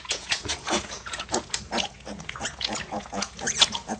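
Mini piglets lapping and slurping goat's milk from a shallow dish: a fast, irregular run of wet smacks and clicks.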